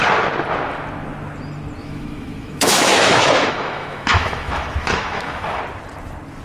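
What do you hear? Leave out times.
Three shots from a Schmeisser SP15 straight-pull .223 rifle, each with a short ringing tail.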